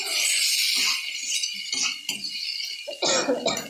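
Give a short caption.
Spatula scraping and knocking against an iron kadhai as diced potatoes are stir-fried, over a steady frying sizzle.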